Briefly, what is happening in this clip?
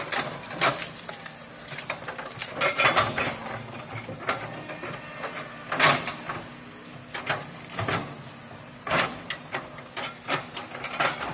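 Komatsu crawler excavator's diesel engine running steadily while its bucket rips out roots and brush.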